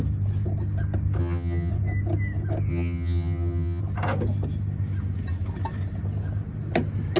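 Light clicks and taps of hand tools and metal fittings being worked on in a car's engine bay, with two sharper metallic clicks near the end, over a steady low hum.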